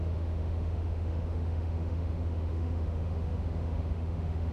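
Single-engine high-wing light aircraft's piston engine and propeller running steadily in cruise, heard from inside the cabin as a constant loud drone with a deep hum.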